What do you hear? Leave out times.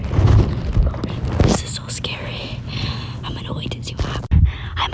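Hushed whispering voices, with a few sharp knocks of handling noise.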